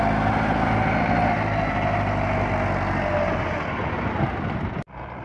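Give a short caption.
Massey Ferguson 265 tractor's diesel engine working under heavy load, pulling a loaded trolley, with a whine that sags in pitch.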